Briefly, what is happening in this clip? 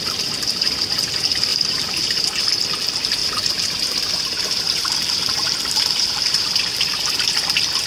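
Running water trickling steadily, a high hiss with small splashes.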